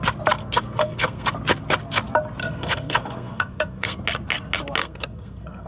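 Pestle pounding som tum (papaya salad) in a mortar: steady, even knocks at about four a second that stop about five seconds in.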